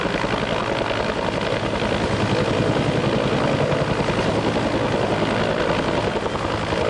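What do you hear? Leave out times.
Bell 205 (Huey) firefighting helicopter with a single turboshaft engine, hovering low over water while it draws up a load through its snorkel hose. The two-blade main rotor keeps up a loud, steady, fast beat.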